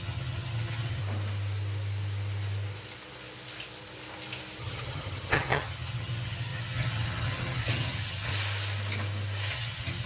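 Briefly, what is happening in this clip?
Bean sprouts and tofu stir-frying in a pan: a steady sizzle with the scrapes and clicks of a spatula stirring.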